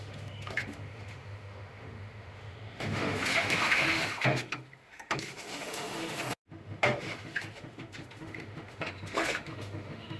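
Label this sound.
running tap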